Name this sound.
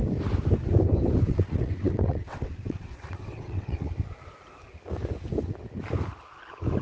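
wind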